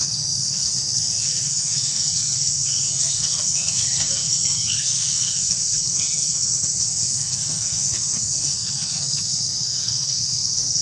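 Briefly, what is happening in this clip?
Insect chorus in the forest, a continuous high-pitched buzz that holds steady throughout, with a faint low hum beneath it.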